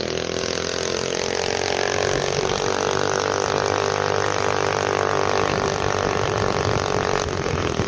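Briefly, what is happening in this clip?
Racing go-kart engine heard from on board at speed, its pitch climbing along the straights and dropping back as the driver lifts for the corners, several times over.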